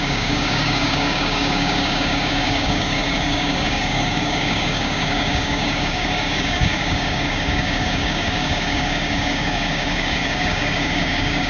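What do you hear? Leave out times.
Diesel engine of a boom-truck crane running steadily at idle while the crane is worked.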